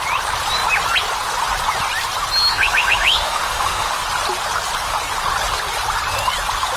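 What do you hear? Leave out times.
Waterfall water rushing steadily, with birds chirping over it all the while: quick rising whistles, short high notes, and now and then a fast run of three or four chirps.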